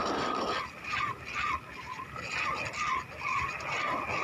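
Ultralight spinning reel being cranked to retrieve a cast lure, its turning gear giving a soft whirr in short, repeated pulses, a few each second.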